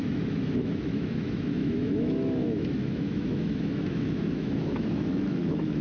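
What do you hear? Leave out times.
Sport bike engines running during a group ride, the pitch rising and falling as they rev up and shift.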